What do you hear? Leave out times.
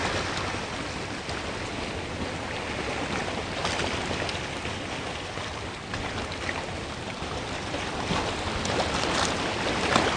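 Sea waves washing and breaking against rocks, swelling and easing, with a few sharp clicks now and then.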